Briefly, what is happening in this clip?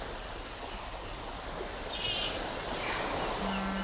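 Small waves washing against a rocky lakeshore, with small birds chirping in short repeated runs now and then.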